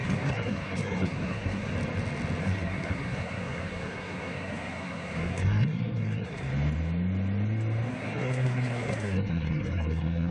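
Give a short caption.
Car engine and road noise heard from inside the cabin while driving.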